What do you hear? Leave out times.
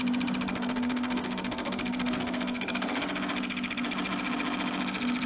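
McNaughton Center Saver coring blade in a steady plunge into a bowl blank spinning on a wood lathe: a continuous cutting hiss over the lathe motor's steady hum.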